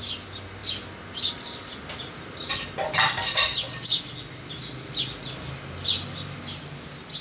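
Small birds chirping over and over in the background, short high chirps a couple of times a second. A little after two and a half seconds in, a few sharp knocks of a utensil against a pan.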